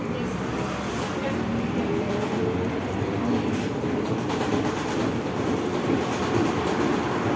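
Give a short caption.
ZiU-682G trolleybus heard from inside the passenger cabin while under way.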